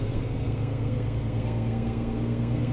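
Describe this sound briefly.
Mercedes-Benz Citaro C2 city bus heard from inside the passenger cabin while driving: a steady low engine drone with whining tones that glide up and down in pitch as the bus changes speed.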